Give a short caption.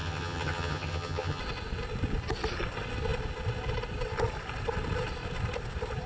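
Mountain bike riding over a dirt singletrack, heard from a handlebar-mounted action camera: a steady wind and tyre rumble with frequent sharp clicks and rattles from the bike as it goes over bumps.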